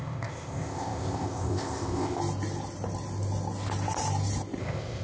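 Fingers rubbing ghee around the inside of a stainless steel vessel, a faint scratchy rubbing, with two light clicks of the steel being handled about four seconds in.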